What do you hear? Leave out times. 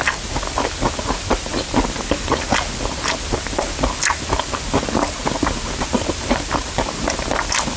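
Close-miked eating: a person chewing fried rice, with a metal spoon scraping and tapping at the food on a paper wrapper, making many short clicks and crunches.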